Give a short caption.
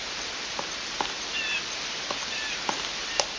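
Pileated woodpecker chiselling into a tree trunk while feeding: a dozen or so short, faint knocks at an uneven pace over a steady hiss.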